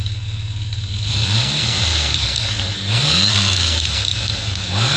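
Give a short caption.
Dodge Dakota V6 running through its stock exhaust with the muffler still on: idling evenly.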